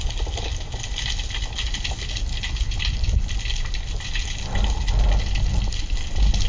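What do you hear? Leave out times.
Underwater ambience picked up by a camera in its waterproof housing: a steady crackle of many fine clicks over low water rumble.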